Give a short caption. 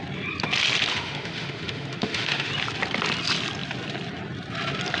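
Dry sand-cement lumps crushed and crumbled by hand, with gritty crunching bursts and a couple of sharp cracks as pieces snap, bits dropping into a shallow dish of water.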